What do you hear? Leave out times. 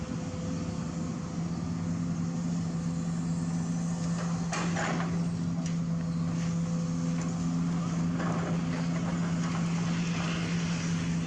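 Sumitomo SH210 hydraulic excavator's diesel engine running steadily under work, with several short knocks and scrapes from the bucket working soil and broken concrete.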